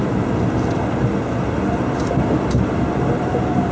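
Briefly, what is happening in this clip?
Distant aerial fireworks bursting: a handful of irregularly spaced bangs and cracks over a steady low rumble of echoing explosions.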